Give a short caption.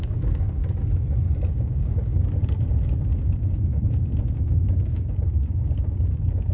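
Car driving over a cobblestone road, heard from inside the cabin.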